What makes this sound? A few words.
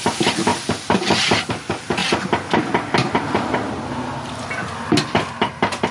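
spatula stirring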